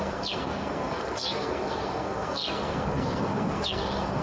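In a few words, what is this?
birds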